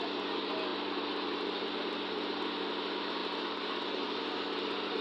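An engine running steadily, a constant drone with a low hum that does not change.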